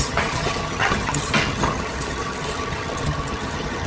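A few faint, sharp clicks, bunched in the first couple of seconds, over a low steady hum, like a computer mouse being clicked during an online chess game.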